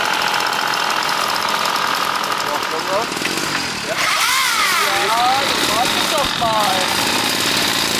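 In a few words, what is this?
moped engine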